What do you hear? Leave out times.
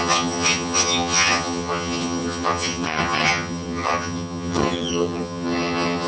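Scattered light clicks and taps of kitchen utensils and the plastic lid of an electric sandwich toaster being handled, over the faint sizzle of an omelette cooking inside.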